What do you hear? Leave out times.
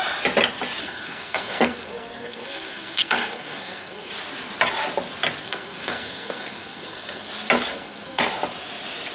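Wooden spatula scraping and knocking on a non-stick pan as a thick, dough-like semolina-and-egg halwa is stirred and pressed, at intervals.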